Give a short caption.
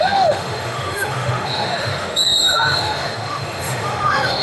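Wrestling-arena hall ambience: coaches and spectators shouting over each other across the mats, with a low steady hum.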